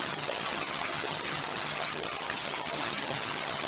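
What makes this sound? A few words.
stream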